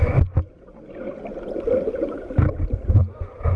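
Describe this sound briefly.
Underwater camera sound.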